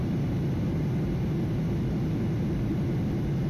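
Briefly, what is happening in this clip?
Steady cabin noise inside a Boeing 737-800 airliner on descent: the constant low rush of airflow and the CFM56-7B turbofan engines, heard from a window seat over the wing.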